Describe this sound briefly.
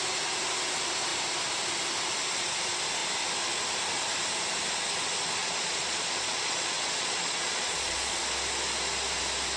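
Milwaukee core drill running steadily under load, its bit boring into the wall.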